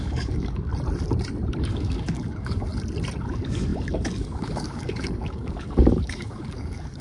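Kayak paddle strokes dipping and splashing in river water, with wind buffeting the microphone and a louder thump about five and a half seconds in.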